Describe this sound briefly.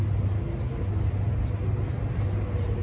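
DF200 diesel-electric freight locomotive approaching slowly with empty cement wagons.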